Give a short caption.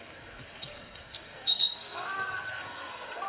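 Basketball being dribbled on a hardwood court amid arena noise, with a few short sneaker squeaks.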